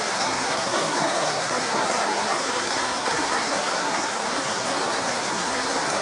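Heavy rain pouring down steadily, an even hiss with no let-up.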